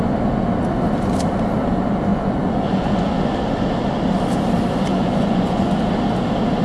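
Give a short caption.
A car driving slowly, its engine and tyres making a steady low running noise, with a few faint scattered clicks.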